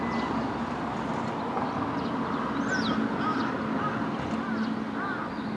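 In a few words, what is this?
swallow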